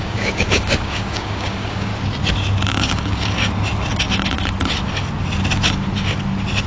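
Hatchet blade scraping thin shavings off a resinous pine fatwood stick in quick, irregular strokes, making tinder for fire lighting.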